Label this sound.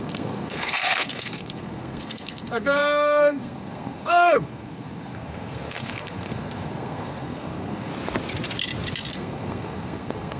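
rifle equipment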